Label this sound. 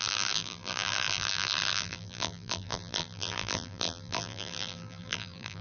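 sanding wood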